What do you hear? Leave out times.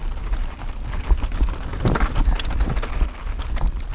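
Electric mountain bike riding fast down a rough trail: a steady rumble of wind on the microphone under a constant rattle of clicks and knocks from the tyres and bike over dirt and stones.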